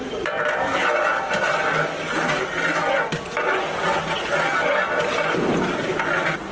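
A long metal ladle stirring and scraping beef curry in a large aluminium cooking pot, with occasional sharp clinks and knocks.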